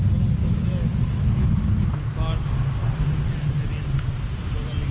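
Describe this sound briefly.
Airflow of a paraglider in flight buffeting the camera microphone.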